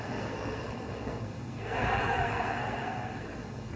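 One slow, faint breath, starting about two seconds in and lasting about a second and a half, over quiet room tone.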